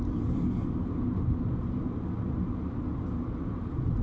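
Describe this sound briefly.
Steady low rumble of a car driving along a road, heard from inside the cabin: road and engine noise with no sudden events.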